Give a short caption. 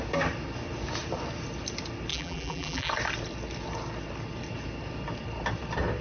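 A spatula stirring chicken soup in a stainless steel pot: liquid sloshing.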